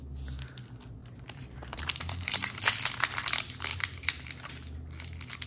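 Crinkling of a trading-card pack being handled: a run of small crackles that starts faint and grows denser about one and a half seconds in.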